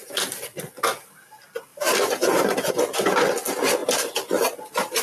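Trading-card packs being picked up and handled: a few separate light clicks, then about two seconds in a busy run of rustling and light knocks as the packs are gathered.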